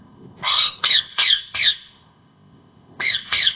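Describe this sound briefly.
Rose-ringed (Indian ringneck) parakeet giving loud, harsh squawks in two runs.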